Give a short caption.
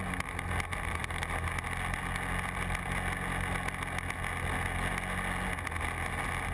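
Quad (ATV) engine running steadily while riding along a field track.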